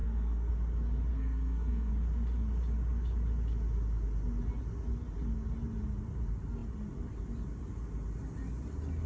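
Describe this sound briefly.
A car driving: a heavy low rumble with an engine note that rises and falls.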